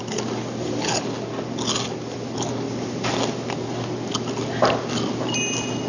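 Close-up crunching of crispy fried chicken batter being bitten and chewed. It comes as irregular crisp crunches, several of them louder and sharper than the rest.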